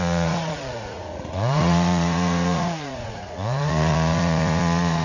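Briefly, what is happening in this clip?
Small handheld chainsaw cutting tree branches.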